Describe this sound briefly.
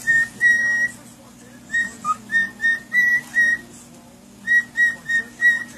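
Parrot whistling in phrases of quick, repeated short notes, each a brief upward slide.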